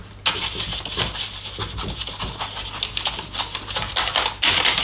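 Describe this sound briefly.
Paintbrush scrubbing and dabbing oil paint onto a paper surface in quick, short, scratchy strokes.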